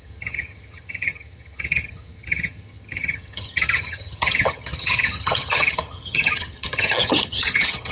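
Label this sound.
animal call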